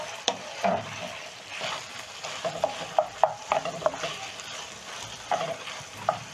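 A wooden spatula stirring and scraping beef and peppers in a frying pan over a steady sizzle of the saucy stir-fry. There are frequent short knocks of the spatula against the pan.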